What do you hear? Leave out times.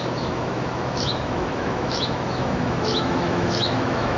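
A small bird chirping again and again.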